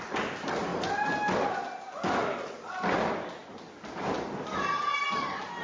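Several heavy thuds on a wrestling ring's canvas-covered boards as bodies hit the mat, with voices shouting about half a second in and near the end.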